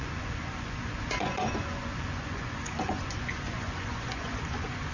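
Two quick clinks of kitchenware being handled about one and a half seconds in, then a fainter knock about three seconds in, over a steady background hiss.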